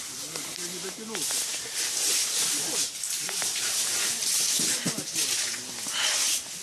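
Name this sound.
voices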